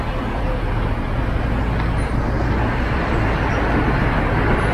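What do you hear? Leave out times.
Steady traffic and road noise, slowly growing louder.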